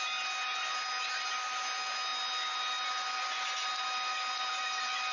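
Metalworking power machine running steadily, a constant high whine over a dense hiss.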